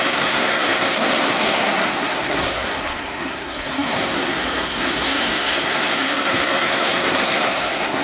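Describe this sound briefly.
Small waves washing against the shore.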